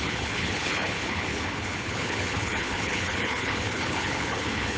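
Balls rolling along the wire tracks of a large marble run, a steady rolling noise.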